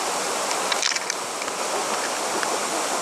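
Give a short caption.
Steady rush of running water.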